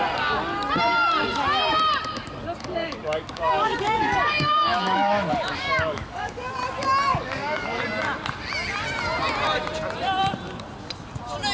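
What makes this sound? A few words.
shouting voices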